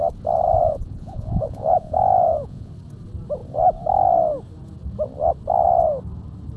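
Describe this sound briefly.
Spotted dove (tekukur) cooing.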